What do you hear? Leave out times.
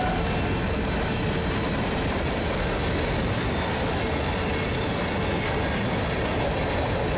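Freight train cars rolling past: a steady, loud rumble of steel wheels on the rails that holds evenly throughout.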